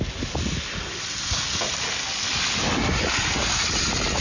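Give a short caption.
Toyota RAV4 hybrid driving close past on a wet, muddy track, its tyres splashing through and throwing up mud and water spray.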